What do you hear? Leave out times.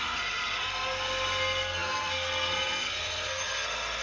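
Small wood lathe spinning a walnut and green-inlay pen blank on a mandrel while it is worked by hand.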